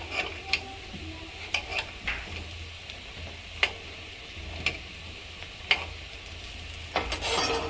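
Oil sizzling steadily around appe frying in the cups of an appe pan. Scattered sharp clicks of a metal spoon against the pan come about once a second as the appe are turned, with a longer clatter about seven seconds in.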